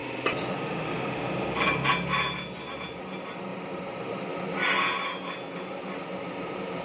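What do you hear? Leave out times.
Crankshaft grinding machine running with a steady hum.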